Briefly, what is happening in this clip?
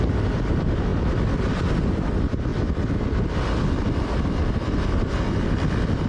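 A vehicle on the move: steady engine and road noise with no change in pace.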